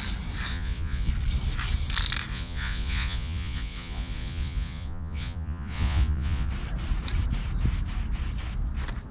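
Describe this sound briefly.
Aerosol spray paint cans hissing in repeated passes of differing length, stopping and starting with short gaps between, over a low rumble.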